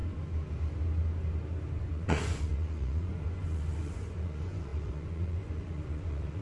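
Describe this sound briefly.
Schindler electric traction passenger lift travelling between floors, heard from inside the car: a steady low hum and rumble of the ride.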